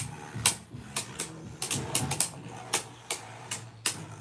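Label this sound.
spinning tops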